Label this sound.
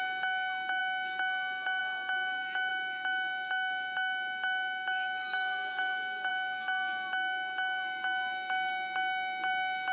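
crossing bell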